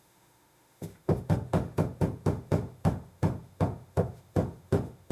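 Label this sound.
knocking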